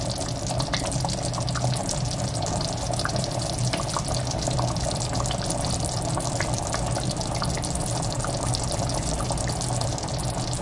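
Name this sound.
water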